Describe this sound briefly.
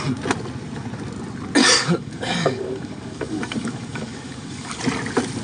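Handling noise in a small wooden boat.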